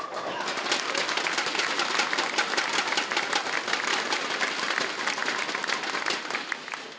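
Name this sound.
crowd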